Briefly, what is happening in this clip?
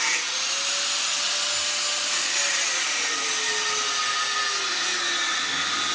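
Corded angle grinder running continuously, grinding through the welds on a transformer's steel lamination stack. Its motor whine sags in pitch several times as the disc bites into the steel and climbs back as it frees up, over a steady grinding hiss.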